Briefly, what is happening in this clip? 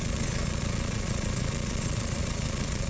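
Toyota Land Cruiser Prado's engine running steadily at idle as the 4WD creeps slowly over creek-bed rocks, with no revving.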